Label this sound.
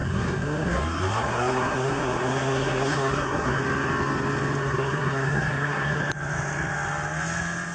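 snowmobile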